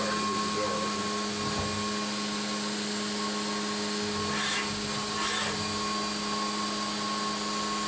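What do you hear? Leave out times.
Haas DM1 vertical machining center milling aluminium.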